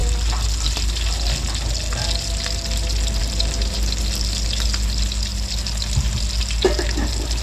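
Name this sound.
frying food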